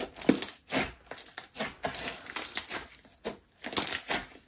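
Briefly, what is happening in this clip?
Slime being mixed and squished by hand, giving a dense run of irregular sticky pops and crackles with brief pauses.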